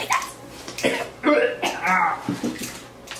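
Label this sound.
aerosol spray can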